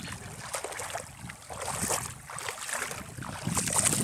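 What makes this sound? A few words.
water splashing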